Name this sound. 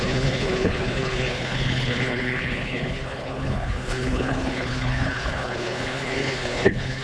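nitro RC engine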